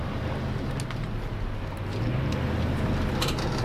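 A vehicle engine running with a steady low hum.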